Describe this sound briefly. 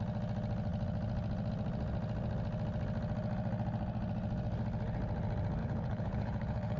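Fishing boat's diesel engine running steadily, an unbroken drone with no change in pace.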